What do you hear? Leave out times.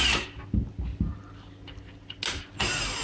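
Cordless drill spinning a potato on its bit while the peel is shaved off. It runs in several bursts with short stops between, and its motor pitch rises and falls as it speeds up and slows down.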